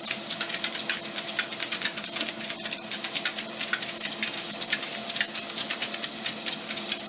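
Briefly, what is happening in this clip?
ProForm treadmill running with a steady motor hum under a fast, dense ticking of two corgis' feet and claws on the moving belt.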